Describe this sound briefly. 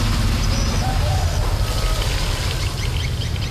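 Background road traffic: a steady low rumble.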